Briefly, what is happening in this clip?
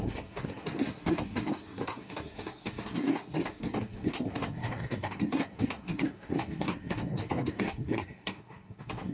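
London Northwestern Railway Class 350 electric multiple unit running past, a steady rumble with its wheels clicking and clattering over the track in a quick, irregular run of knocks.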